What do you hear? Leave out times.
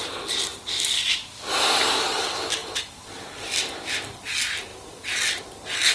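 1966 Gillette Superspeed double-edge safety razor with a new blade scraping through lathered stubble.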